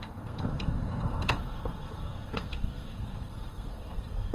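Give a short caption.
A few sharp clicks and knocks of cast-iron hand-pump parts being handled and fitted back together.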